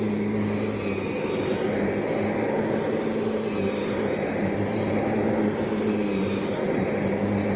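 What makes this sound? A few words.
vacuum cleaner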